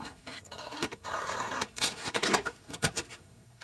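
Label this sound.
drill press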